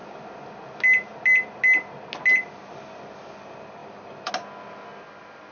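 Keypad of a microwave-oven combination beeping four times in quick succession as a 30-minute oven bake is set, over a steady hum from the running oven. A short click at the start and a double click about four and a half seconds in.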